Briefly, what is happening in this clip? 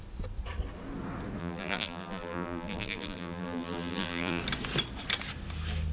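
Metal tools clinking and clicking as the rear wheel is refitted to a motorcycle on a lift.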